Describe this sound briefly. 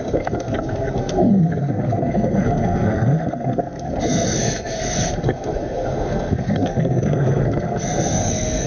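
Scuba regulator breathing underwater.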